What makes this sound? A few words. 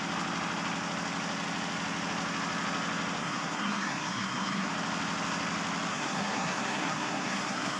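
power saw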